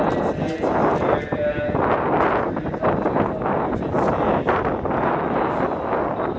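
The Pledge of Allegiance spoken into a microphone and carried over a raceway PA system, the words smeared by echo, with a large crowd reciting along.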